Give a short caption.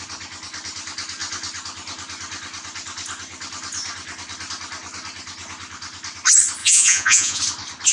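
A steady low hum and hiss.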